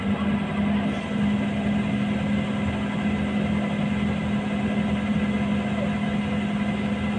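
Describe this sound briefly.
Heavy-vehicle diesel engine idling steadily, with a strong low hum.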